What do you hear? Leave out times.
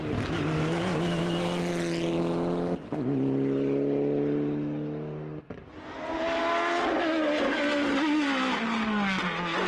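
Racing car engine at high revs on a hillclimb run.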